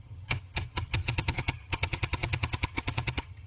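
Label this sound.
paintball marker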